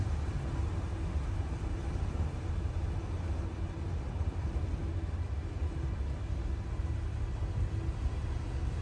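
Steady road noise of a car driving, heard from inside the car: a constant low rumble with a fainter hiss of tyres and air above it.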